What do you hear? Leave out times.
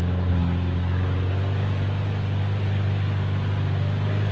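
Pickup truck's engine running steadily at low speed, heard from inside the cab as a constant low hum with road noise.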